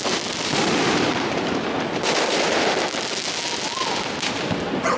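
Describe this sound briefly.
Many fireworks going off at once: a steady din of overlapping bangs and crackles from aerial rockets bursting overhead.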